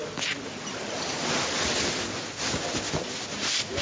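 Cloth of a suit jacket rustling as it is slipped on over a shirt and settled on the shoulders, with a few short swishes of fabric over a steady hiss.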